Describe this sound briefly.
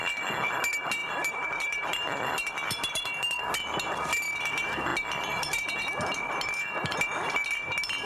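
Dense, continuous clinking and rattling of hard recyclable waste being played as an instrument, with a few steady ringing tones held underneath.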